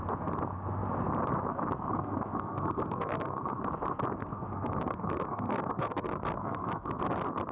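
A sportfishing boat's engines running under way in rough sea, a steady drone mixed with wind noise on the microphone. Many sharp, irregular ticks sound over it throughout.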